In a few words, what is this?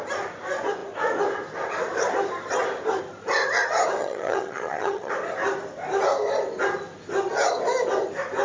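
dog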